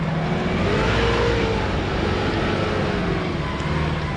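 Mitsubishi Pajero's engine revving under load as the SUV climbs a steep sandy slope; the pitch rises about a second in, then eases off.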